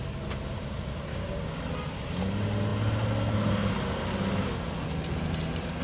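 Toyota Land Cruiser 79's engine pulling at low revs as the truck creeps through a flooded, muddy rut, the engine note rising about two seconds in and again near the end.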